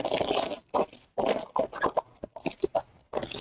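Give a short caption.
Foil wrapper of a trading-card pack crinkling as it is torn open, in a string of crackling bursts.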